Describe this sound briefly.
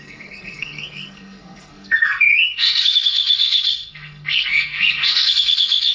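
Caged kaso-kaso (kidangan, tepus glagah) songbird singing. A faint rising run of notes comes first.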